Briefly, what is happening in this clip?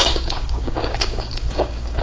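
Close-miked chewing and biting of braised pork belly with preserved mustard greens and rice, with a dense run of small wet mouth clicks.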